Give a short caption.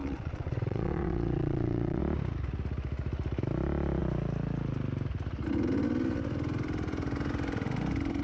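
Off-road trail motorcycle engine revving up and dropping back again and again as the throttle is worked on and off.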